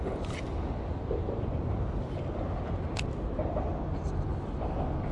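Steady low rumble of road traffic crossing the concrete bridge overhead, echoing underneath, with a few faint clicks.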